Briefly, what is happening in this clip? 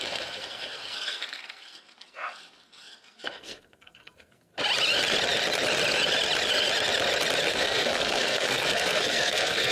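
Remote-control car's motor and drivetrain running loud and high-pitched as it drives over grass, heard close up from the car itself. It runs in spurts.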